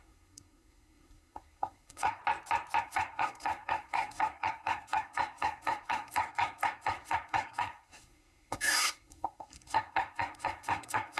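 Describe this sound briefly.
Kitchen knife slicing a cucumber into thin rounds on a cutting board.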